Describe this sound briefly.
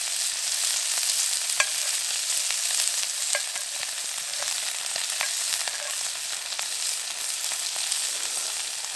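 Food frying in a pan: a steady sizzle with scattered small pops and crackles.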